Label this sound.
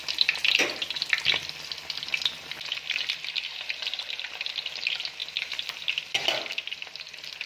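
deep frying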